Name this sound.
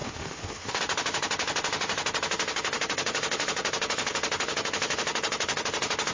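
machine gun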